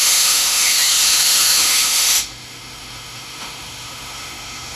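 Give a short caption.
Corded angle grinder cutting through a metal TV wall-mount plate.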